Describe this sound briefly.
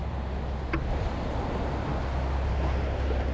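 Wind buffeting the camera's microphone over the wash of ocean surf breaking on the beach.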